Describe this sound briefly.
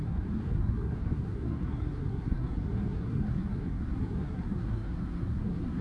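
Road noise inside a car's cabin at motorway speed: a steady low rumble of tyres and engine with a constant low hum.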